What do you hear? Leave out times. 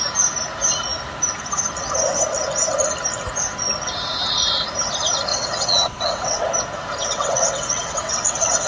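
Small birds chirping and twittering continuously in a dense, high-pitched chorus, with a faint steady hum underneath.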